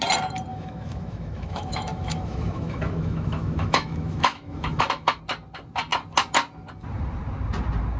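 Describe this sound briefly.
Metal clanks and clicks of car-hauler wheel tie-down straps being worked: hooks and ratchet knocking on the perforated steel ramps.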